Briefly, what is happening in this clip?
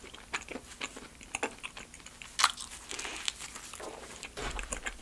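A person biting into and chewing a soft mint-chocolate cream-filled doughnut close to the microphone: irregular, quiet mouth clicks and smacks, a few louder than the rest.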